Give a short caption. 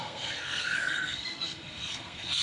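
Birds chirping and calling, short high chirps repeating.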